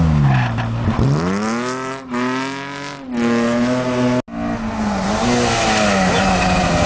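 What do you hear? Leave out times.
Historic rally cars, a Ford Escort Mk2 among them, racing past one after another at full throttle. Engine pitch climbs and drops again and again through the gear changes.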